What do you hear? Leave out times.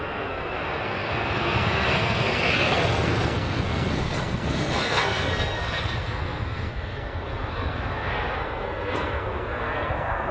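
Boeing 767-300ER's twin turbofan engines at take-off thrust as the jet rolls past, rotates and lifts off.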